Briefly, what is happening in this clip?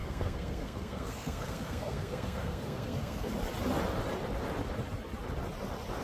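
Motor cruiser running at speed through choppy inlet water: a steady mix of engine rumble and rushing wake, with wind buffeting the microphone.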